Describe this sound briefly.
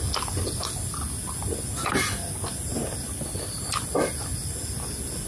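Close-up eating sounds of a man chewing rice and boiled chicken: scattered short wet mouth smacks and crunches.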